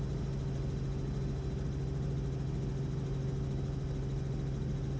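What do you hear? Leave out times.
Helicopter in flight: a steady engine and rotor drone with a strong low hum, even and unchanging throughout.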